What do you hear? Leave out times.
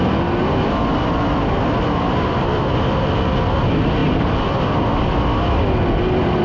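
A 410 sprint car's methanol-injected V8 running hard, heard from the cockpit while racing on a dirt track.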